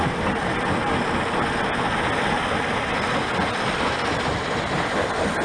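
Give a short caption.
Belt conveyor carrying crushed stone, running over its rollers: a loud, steady rumbling clatter of the moving belt and stone.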